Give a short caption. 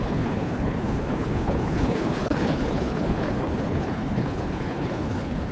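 Ocean surf breaking and washing over shoreline rocks in steady surges, with wind buffeting the microphone.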